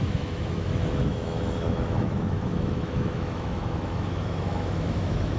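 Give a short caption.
Regional airliner's engines running loud.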